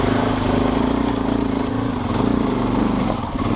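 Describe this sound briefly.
Husqvarna dirt bike engine running under way on a rough trail.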